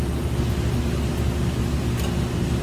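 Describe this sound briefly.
Steady low machine-like hum with several steady pitched tones under a faint hiss.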